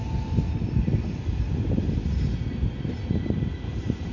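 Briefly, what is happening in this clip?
Electric trains moving slowly through a station: a JR 223-series EMU pulling in along the platform while another train on the far track moves past. There is a continuous low rumble of wheels on the rails with irregular small knocks and a few brief squeals.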